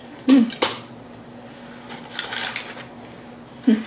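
Close-miked eating noises: chewing and lip smacks from a mouthful of burger. In the middle comes a soft rustle of cardboard and paper food packaging, all over a faint steady hum.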